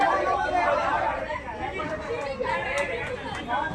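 Chatter of a group of people talking and calling out over one another, several voices overlapping.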